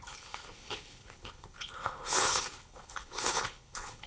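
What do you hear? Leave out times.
A person eating at close range: chewing, with short sipping sounds from a wooden soup bowl held to the mouth.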